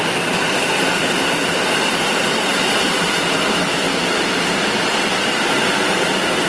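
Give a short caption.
Koleje Mazowieckie EN57AKM electric multiple unit running past along the platform.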